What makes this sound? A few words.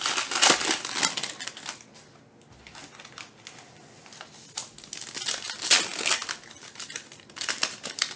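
foil wrapper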